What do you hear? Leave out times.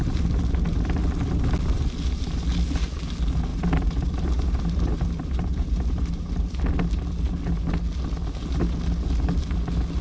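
Steady low rumble with wind noise on the microphone, a faint steady hum and scattered small clicks, as when travelling along outdoors.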